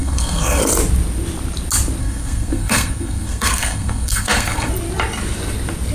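Close-up eating of kolak: chewing of soft banana and fruit in coconut milk, with a metal spoon clicking against a ceramic plate several times as it scoops.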